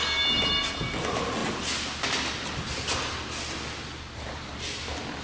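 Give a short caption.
Cage sparring: repeated thuds and knocks of bodies and gloves against the chain-link fence and padded posts.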